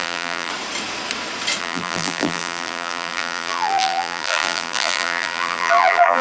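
A dog whines twice: a short, bending call about four seconds in and a louder one near the end. A few light clicks and low knocks sound between the calls.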